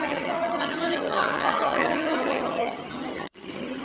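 Several young women's voices talking over one another in a classroom, general chatter with no one voice standing out. The sound cuts out abruptly for a moment about three and a half seconds in.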